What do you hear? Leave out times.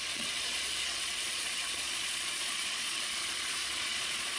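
Achiote-marinated chicken pieces frying in plenty of hot oil, a steady sizzle.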